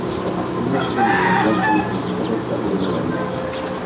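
A rooster crowing once in the background, starting about a second in and lasting under a second, over a steady low hum.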